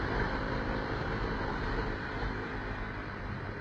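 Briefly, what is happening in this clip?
Motorcycle engine running steadily at road speed, heard under wind and road noise.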